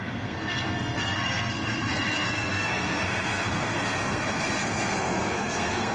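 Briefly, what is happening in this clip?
Airbus A319 twin jet engines at takeoff thrust during the takeoff roll and climb-out.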